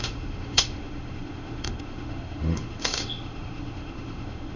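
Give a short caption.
Small metal hand tools and hardware clinking and clicking as they are rummaged through by hand in a search for an Allen wrench. The clicks are light and scattered.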